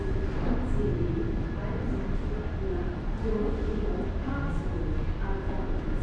Mannheim Hauptbahnhof, Deutschland - main station walking
ideling at Mannheim Haupbahnhof, waiting for a connecting train to Salzburg, strolling around shopiing areas, pedestrian underpass and so on
(Sony PCM D50, Primo EM172)